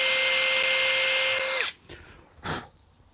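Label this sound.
cordless drill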